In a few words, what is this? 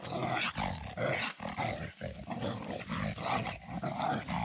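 dog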